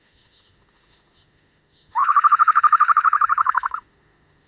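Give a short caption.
Ostrich calling over and over.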